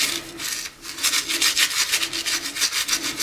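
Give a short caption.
An old toothbrush scrubbing a plastic model car tire in soapy water.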